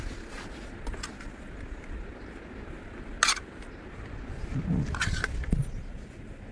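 A metal spoon clicking and scraping against a metal pan as filling is scooped out, a few sharp clinks, the loudest just before the middle and a small cluster later, over a steady low rumble.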